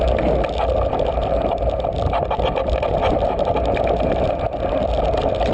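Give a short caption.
Mountain bike descending rocky dirt singletrack, heard from a camera mounted near the front wheel: continuous rattling and rumbling of tyres over gravel and stones and the bike and mount shaking, with a steady mid-pitched hum throughout.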